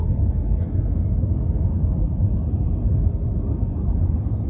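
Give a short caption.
Airbus A320-214 cabin noise heard from a window seat on approach: the steady roar of the CFM56 engines and airflow, heavy in low rumble.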